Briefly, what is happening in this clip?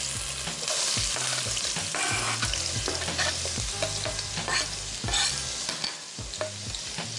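Chopped onion sizzling and frying as it drops into hot olive oil in a pot.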